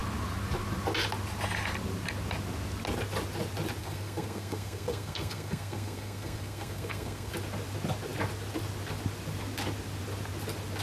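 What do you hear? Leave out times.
Irregular light ticks and taps from a snow Bengal cat running on a cat exercise wheel.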